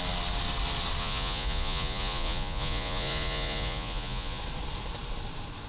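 Yamaha DT 125 two-stroke single-cylinder motorcycle engine running under way at a fairly steady pitch, with wind rushing over the helmet-mounted camera.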